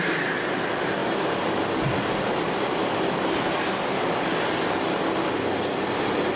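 Steady rushing noise of running fish-processing machinery in a processing hall, with no clear rhythm or distinct knocks.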